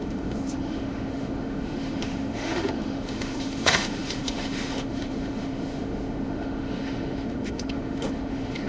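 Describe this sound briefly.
A man eating a slice of pizza: soft chewing, plus small handling noises from the slice and the cardboard pizza box, over a steady low hum inside a car.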